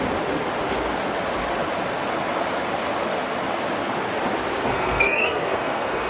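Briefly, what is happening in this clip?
Steady rush of a river running over rocky rapids.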